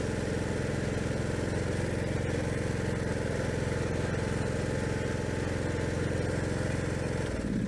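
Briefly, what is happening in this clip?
Troy-Bilt Pony riding tractor's engine, just started, running steadily on a test run after both transmission drive belts were replaced.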